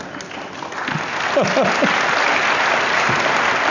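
Audience applauding in an auditorium. The clapping swells from about a second in, then holds steady.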